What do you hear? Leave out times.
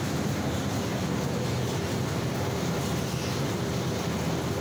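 Processing-mill machinery running: a loud, steady mechanical din with continuous rapid rattling and clatter over a low hum.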